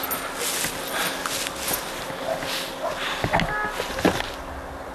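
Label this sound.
shotgun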